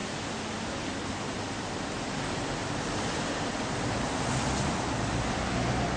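Steady city street traffic noise, with a low vehicle rumble that swells about three and a half to five and a half seconds in.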